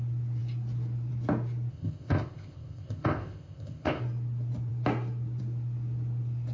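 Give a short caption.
Chef's knife dicing raw potatoes on a plastic cutting board: sharp single chops at an uneven pace, sometimes two or three in quick succession, with pauses between. A steady low hum runs underneath.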